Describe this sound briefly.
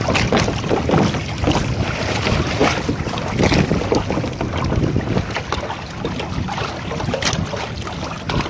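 Wind buffeting the microphone over water lapping and slapping against the hull of a Hobie sailing kayak under sail, with frequent irregular splashes.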